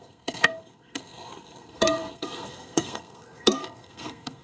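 A metal ladle stirring thick beef curry in a large metal cooking pot, scraping through the gravy. It knocks against the pot three times, and each knock leaves a brief metallic ring.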